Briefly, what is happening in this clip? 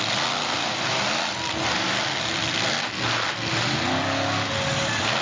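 Monster truck engines running loud, revved up and down again and again.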